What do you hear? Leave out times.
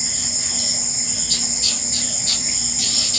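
Felt-tip marker writing on paper: faint, irregular scratchy strokes as letters are drawn, over a steady high-pitched chirring in the background.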